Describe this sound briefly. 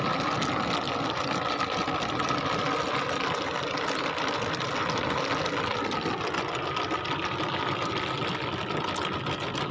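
Tractor engine and its towed chain trencher running steadily under load as the trencher cuts through soil.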